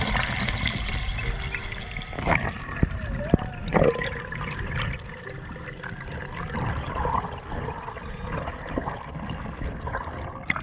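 Water sloshing and gurgling around a camera in the sea, with a few sharp clicks or knocks.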